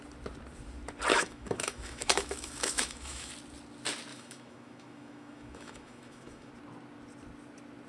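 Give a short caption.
Foil wrapper of a trading-card pack being handled and torn open.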